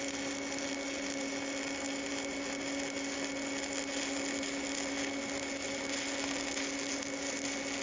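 Stick (SMAW) welding with a 1/8-inch 7018 electrode at 100 amps on carbon steel pipe: the arc gives a steady crackling hiss as a fill pass is run. A steady low hum sits under it.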